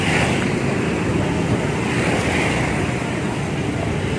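Steady outdoor roadside noise: an even rushing with a low rumble and no distinct events.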